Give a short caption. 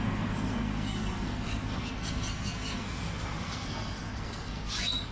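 A motor vehicle engine idling steadily.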